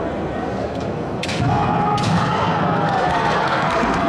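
Kendo strike: sharp cracks of bamboo shinai and a thud of a stamping foot on the wooden floor about one and a half seconds in, with another crack a little later. A fighter's long kiai shout starts with the strike.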